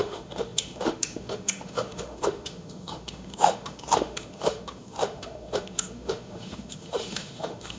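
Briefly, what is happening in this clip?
Close-miked chewing and mouth sounds of someone eating rice and chicken curry by hand.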